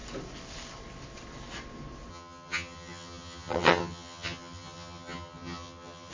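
Handling noises as equipment is worked on a table: scattered light clicks and rubbing, with one louder knock about four seconds in, over a faint steady electrical hum.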